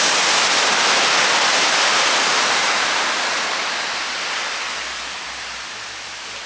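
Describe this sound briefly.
Ocean surf: a big wave breaking against the rocky shore with a loud rushing surge that slowly fades as the water washes back.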